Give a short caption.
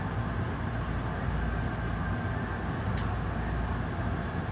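Tokyu 8500 series electric train running along the line, heard from inside its leading car: a steady low rumble, with a few sharp clicks and knocks from the wheels and track.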